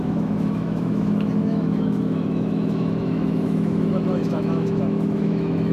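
A steady mechanical hum with several held low tones, running evenly throughout, under faint background voices.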